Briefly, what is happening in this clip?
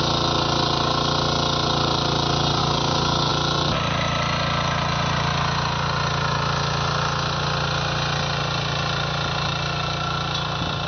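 Shrachi power weeder's engine running steadily under load as its rotary tines till soil between crop rows.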